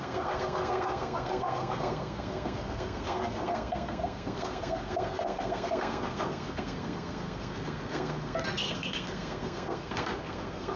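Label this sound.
stirring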